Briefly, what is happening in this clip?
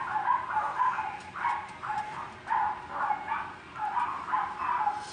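Many small dogs barking and yapping together almost without pause, a dense overlapping chorus that dips briefly a few times.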